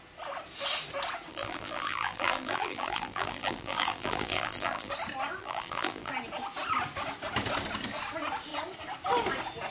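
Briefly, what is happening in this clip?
Guinea pigs calling during mating courtship.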